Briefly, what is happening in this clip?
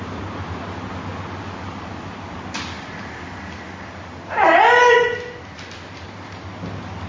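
A kendoka's kiai.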